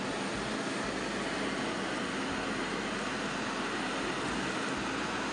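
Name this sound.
blowtorch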